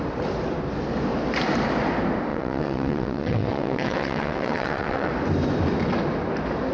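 Hockey game sound with steady rink noise and several knocks and scrapes of play. The loudest is a deep thud about three seconds in.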